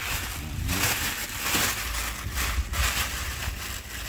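Thin plastic produce bags rustling and crinkling as they are grabbed and lifted, in uneven swells.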